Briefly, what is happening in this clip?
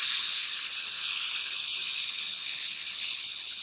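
Garden hose spray nozzle hissing steadily as a spray of water falls on potted succulents.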